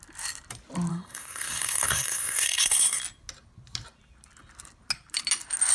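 Glass pearl beads rattling in small china bowls and the china dishes clinking against each other as they are picked up and moved. The clatter comes in two spells, a longer one soon after the start and a shorter one near the end.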